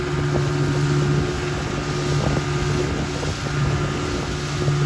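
Outboard motor running at a steady pitch, driving an open boat at speed, with wind buffeting the microphone.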